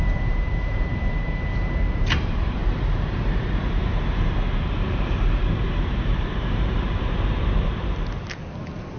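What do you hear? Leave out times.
Commercial microwave oven heating with a steady hum.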